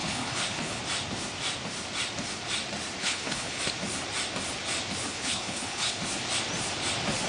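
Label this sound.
scraping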